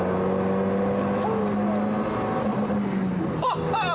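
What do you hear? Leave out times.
Renault Mégane 3 RS Trophy's 2.0-litre turbo four-cylinder engine heard from inside the cabin under hard driving. Its note climbs under acceleration and falls back several times, with voices talking and laughing over it.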